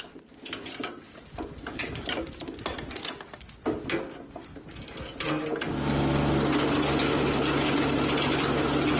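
Gloved hands pull tangled roots, sticks and a steel log chain out of a rotary tiller's tines: rustling, scraping and metal clinks. About five seconds in, the tractor-driven tiller starts up and runs steadily, its tines spinning with a constant hum.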